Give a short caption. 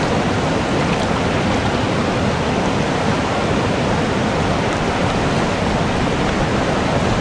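Steady rushing of a fast mountain river running over rapids and stones.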